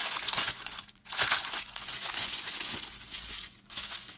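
Thin plastic packaging of a diamond-painting kit crinkling as hands work it open, breaking off briefly twice.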